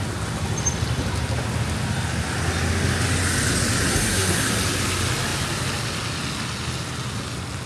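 Motorbike traffic on a wet street: a steady low engine hum, with one motorbike passing close about two and a half to four and a half seconds in, its tyres hissing on the wet road, then fading.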